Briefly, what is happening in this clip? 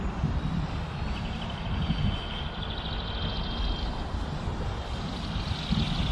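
Distant radio-controlled autogyro in flight: the thin, high whine of its Emax brushless electric motor and 12-inch propeller, drifting up and down in pitch as it flies around, over low wind rumble on the microphone.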